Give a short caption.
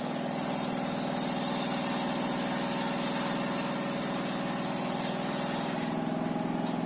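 Single-cylinder 'dompeng' diesel engine running steadily under load, belt-driving a homemade circular saw bench. The spinning blade adds a high hissing rasp that comes and goes several times as planks are pushed through it.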